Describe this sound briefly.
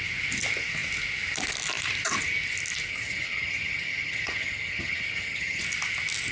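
Clear slime being squeezed and kneaded by hand, making soft wet clicks and crackles.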